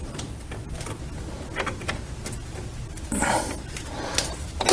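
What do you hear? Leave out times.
Light metallic clicks and taps of new drum brake shoes and their hardware being shifted and seated by hand on the rear brake backing plate, about a dozen scattered through.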